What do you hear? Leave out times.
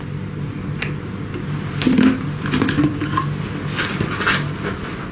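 Clothing rustling, with small clicks and taps from objects handled close by, in irregular strokes.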